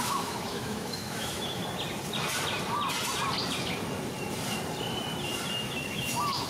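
Outdoor forest ambience: a short chirping call is repeated three times, about three seconds apart, over steady background noise. Brief faint rustles come through as well.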